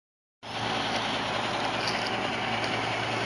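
An engine running steadily, a constant low hum under an even rush of outdoor noise, starting just under a second in.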